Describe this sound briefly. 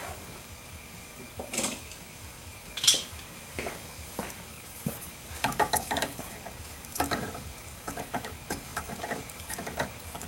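Scattered light metallic clicks, taps and clinks of hand tools and small fittings being handled inside a plasma cutter's open metal case while a pressure switch and its wires are fitted.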